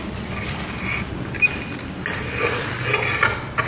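Plastic fork clinking lightly against a small bowl, a few faint, sharp taps with a brief ring, the two clearest around the middle.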